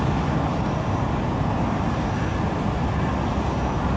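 Steady low rumble of distant city traffic, with a few faint, short high tones above it.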